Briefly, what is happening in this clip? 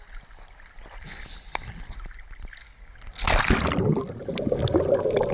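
Underwater sound: a steady crackle of small clicks, broken by a few gurgling bursts of bubbles.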